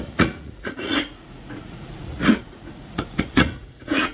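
Knife blade sawing and levering through the thick sheet metal of a 5-litre beer keg can: about nine short scraping crunches at irregular intervals as the cut is worked forward stroke by stroke.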